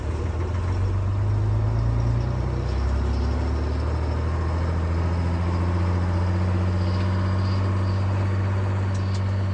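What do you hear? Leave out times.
Detroit Diesel 6-71 two-stroke inline-six diesel in a 1959 Walter truck pulling down the road, heard from inside the cab.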